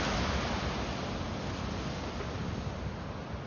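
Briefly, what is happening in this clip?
Waves breaking and washing up a shore: a steady rushing hiss that swells and fades.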